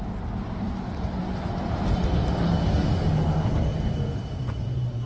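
Red articulated city bus approaching and passing close by, its running and tyre noise swelling to a peak about two to three seconds in and then easing off. A steady high whine runs under it and stops about five seconds in.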